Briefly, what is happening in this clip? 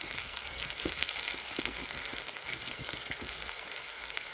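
Pieces of beef steak sizzling in oil in a pot just after a stir, with scattered small pops, growing slowly quieter as the fresh meat gives off its own juice.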